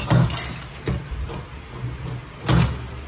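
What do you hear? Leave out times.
Irregular knocks and clunks as an engine case half is worked loose and pulled off a four-stroke dirt-bike engine, about five in all.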